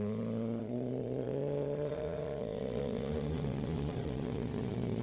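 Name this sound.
motorcycle engine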